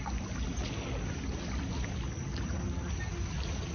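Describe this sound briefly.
Steady wind rumbling on the microphone, with small waves lapping at a river shoreline and a few faint clicks.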